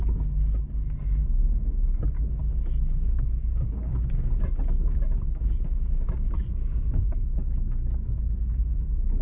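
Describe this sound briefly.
Off-road vehicle engine running at low speed while crawling over a rocky trail, heard from inside the cab as a steady low drone, with frequent short clicks and knocks from rocks under the tyres and the body rattling.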